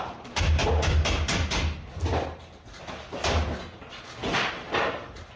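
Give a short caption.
Hammering and knocking on a wooden ceiling frame being stripped: irregular blows.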